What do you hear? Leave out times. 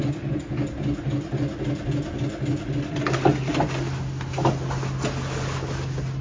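Sailmaker's sewing machine stitching a patch onto the torn canvas of a boat's bimini.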